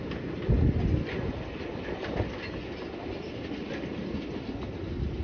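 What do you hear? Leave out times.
Cane train bins on narrow-gauge track rolling slowly past, their wheels making a steady rumble broken by irregular knocks on the track.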